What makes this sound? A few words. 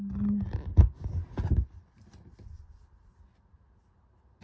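paper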